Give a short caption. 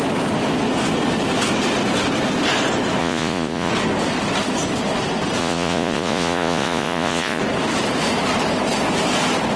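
Freight train of covered hopper cars and boxcars rolling past close by: a loud, steady rumble of steel wheels on rail, with frequent clacks from the wheels.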